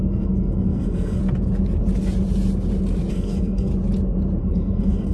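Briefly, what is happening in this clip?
Steady low hum and rumble of a running car heard inside its cabin.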